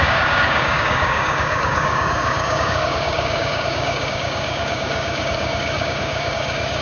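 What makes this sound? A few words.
engine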